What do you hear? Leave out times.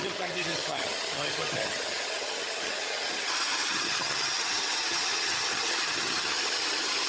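Electric hand mixer running steadily, its beaters whirring in a stainless steel bowl.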